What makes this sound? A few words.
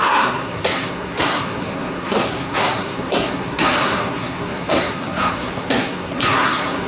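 footsteps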